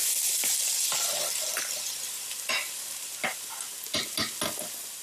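Farfalle boiling in a stainless stockpot, stirred with a metal slotted skimmer: a faint bubbling hiss that fades away, with light metallic clinks of the skimmer against the pot, several in quick succession near the end.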